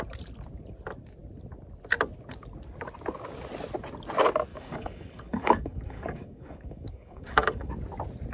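Steady low rumble of wind and water around a kayak at sea, with a few scattered short knocks and bumps from handling on the boat.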